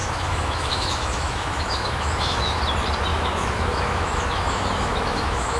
Soundscapes > Nature
Le Soler Lac south side XY - 2025 04 11 12h15
Added 40db in post! Zoom H2n XY mode, probably set around 4 gain ish? Recorded at "le soler" in the south of france the 2025 04 11 near 12h15 Also a contribution to Dare2025-05, for recording a bird sound.
ambience, birds, Dare2025-05, france, H2N, lesoler, soundscape, XY, zoom